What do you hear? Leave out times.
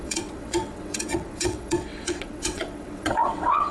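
Metal spoon stirring liquid plastisol in a glass measuring cup.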